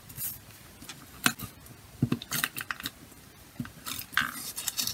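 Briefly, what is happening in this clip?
Handheld adhesive tape runner being drawn across cut cardstock leaves: faint scattered clicks and short rasping strokes as the tape is laid down, with light paper rustling.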